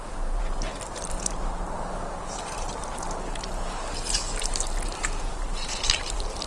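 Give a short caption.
Liquid dribbling and dripping onto sturgeon pieces in a plastic bowl.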